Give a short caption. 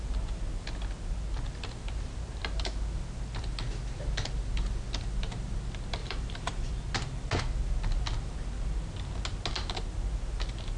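Typing on a computer keyboard: irregular key clicks, with a couple of louder keystrokes, over a faint steady low hum.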